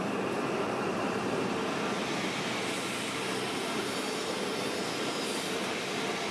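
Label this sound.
machinery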